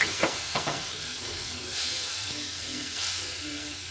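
Milk sizzling in a hot pan while a silicone spatula stirs through it, with a few quick scraping strokes in the first second.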